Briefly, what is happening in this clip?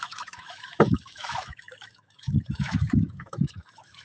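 Sea water splashing and trickling as a gill net is hauled over the side of a small wooden outrigger boat.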